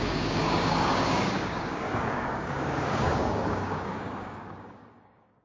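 Road traffic with a vehicle engine's steady low hum, fading in at the start and dying away near the end.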